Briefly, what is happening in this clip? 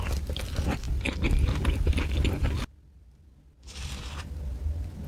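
Close-miked biting and chewing of sugar-dusted, cream-filled doughnuts: a dense run of small clicks and mouth noises.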